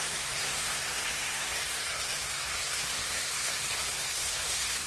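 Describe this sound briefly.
Ground spice paste (masala) with tomatoes sizzling in oil in a kadai as it is fried down.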